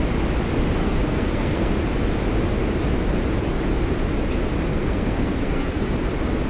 stormy afternoon, squeaking tree, some rain
the city, the country & me: january 2, 2015
Bad Freienwalde (Oder), Germany, January 2015